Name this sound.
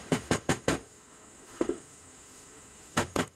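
gas stove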